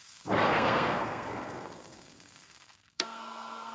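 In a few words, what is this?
hair dryer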